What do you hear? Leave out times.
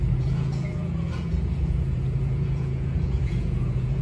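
Engine of tree-cutting machinery running steadily as a low, unchanging drone in the background.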